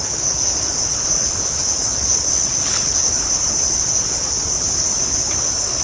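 Steady high-pitched chorus of forest insects, unbroken throughout, with a faint click midway and a sharper click near the end.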